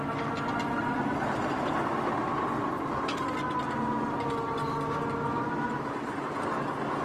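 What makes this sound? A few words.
truck engine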